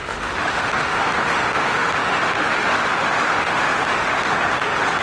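Audience applauding, the clapping building up over the first second and then holding steady.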